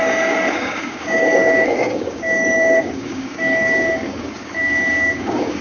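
Machinery warning beeper, like a reversing or crane-motion alarm, sounding a steady single-pitch beep about once a second, five times, over steady background noise.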